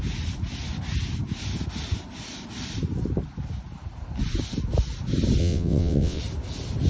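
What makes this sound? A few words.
deck brush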